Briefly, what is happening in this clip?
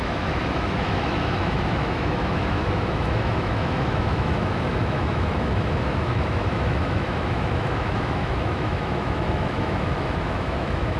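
Airbus A340-600's four Rolls-Royce Trent 500 turbofans at takeoff power on the runway roll: a steady deep rumble with a faint rising whine.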